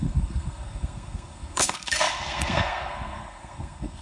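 A single shot from a Glock 26 subcompact 9mm pistol about two seconds in. Its echo rolls back and fades over about a second and a half.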